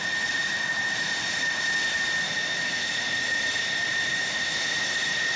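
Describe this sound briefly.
Grumman F-14 Tomcat's twin jet engines at taxi power as the fighter taxis past: a steady, loud high-pitched whine over the rush of the exhaust.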